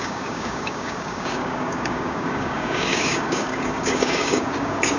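A person eating muk-sabal, acorn jelly and vegetables in cold broth, with chopsticks: short slurps of the broth and food, a few of them about three, four and five seconds in, over a steady background hiss.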